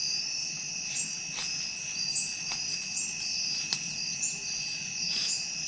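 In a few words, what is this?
crickets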